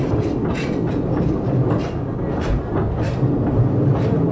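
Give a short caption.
Narrow-gauge railway carriage running over the track at low speed: a steady rumble with irregular sharp wheel clicks over the rail joints.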